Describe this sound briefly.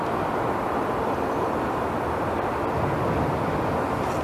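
Steady outdoor background noise: an even rumble and hiss with no distinct events.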